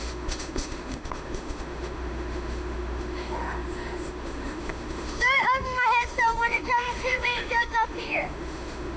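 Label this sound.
voice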